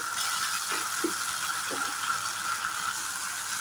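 Mushroom pieces frying in mustard oil in a kadai: a steady sizzle, with a few soft scrapes as a wooden spatula stirs them.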